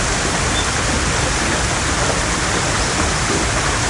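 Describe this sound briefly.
Small waterfall pouring over a stone-block wall into a pond: a steady, even rush of falling water.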